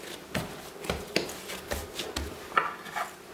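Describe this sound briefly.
Bread dough being kneaded by hand on a floured wooden board: irregular knocks and thuds as the dough is pressed and pushed against the wood, with rubbing and squishing between them. A faint steady hum runs underneath.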